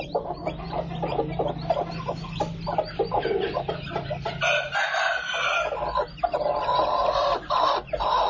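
A hen clucking over her chicks while the chicks peep rapidly and high-pitched. From about halfway on, louder and longer chicken calls join in.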